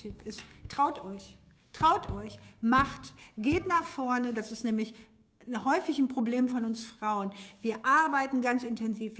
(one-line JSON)
{"title": "Wahlkreisbüro Anja Butschkau, Dortmund - Dortmund ist bunt und...", "date": "2018-02-23 12:15:00", "description": "we are joining the last minutes of an interview conversation which Andrea and Fatomata conducted for MyTide on a visit to the politician Anja Butschkau. Here Frau Butschkau, a member of the regional parliament of NRW, responds to Fatomata’s question about the participation of the Diaspora community, women in particular, in local politics...\nthe recording was produced during a three weeks media training for women in a series of events at African Tide during the annual celebration of International Women’s Day.", "latitude": "51.52", "longitude": "7.47", "altitude": "86", "timezone": "Europe/Berlin"}